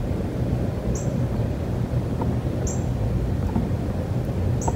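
Northern cardinal giving faint, sharp, high chip notes, one about every two seconds, over a low steady rumble.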